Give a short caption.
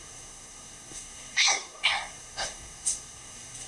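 Chi-poo puppy yipping.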